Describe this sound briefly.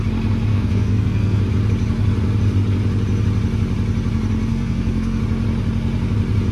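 Kawasaki Z900's inline-four engine idling steadily as it warms up fresh oil after an oil change.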